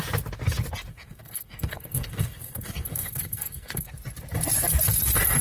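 Rustling and handling noise with light metallic jingling as a small dog's harness is put on while the dog moves about on a car seat. The jingling and rustling get louder about three quarters of the way through.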